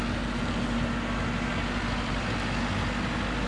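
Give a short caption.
A Gregoire 106 grape harvester's diesel engine runs steadily under load while the machine empties and lowers its grape hopper.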